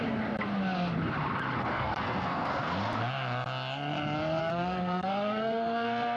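Rally car engine dropping in pitch as it brakes into a corner, a rush of tyres sliding on loose dirt, then the engine revving up steadily as it accelerates away and holding high revs near the end.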